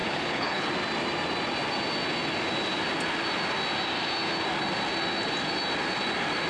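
Boeing 767-300's twin turbofan engines running at taxi power as the airliner taxis: steady jet noise with a high, even whine on top.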